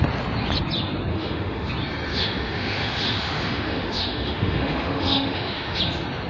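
Small birds chirping: short, high, downward chirps every second or so over a steady background hiss, with a brief low rumble at the start.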